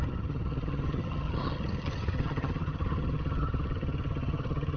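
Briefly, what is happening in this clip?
Off-road dirt bike engine running under way on a rough dirt trail, its revs rising and falling as the rider works the throttle.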